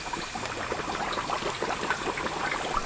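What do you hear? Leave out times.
Chicken deep-frying in a cauldron of hot oil: a steady sizzle with scattered sharp pops and crackles.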